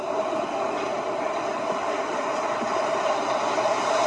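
Steady rushing noise of ocean surf as waves break on a beach, growing slightly louder.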